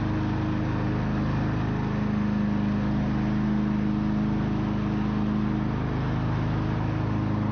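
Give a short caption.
Craftsman riding mower's engine running at working speed while mowing grass with the deck engaged.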